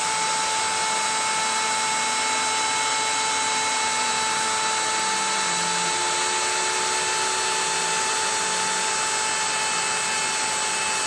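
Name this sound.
CNC router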